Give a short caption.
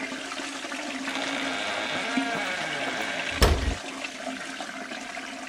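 A toilet flushing.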